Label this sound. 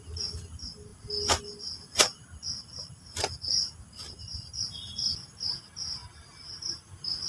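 towel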